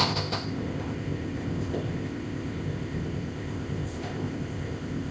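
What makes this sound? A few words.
air fryer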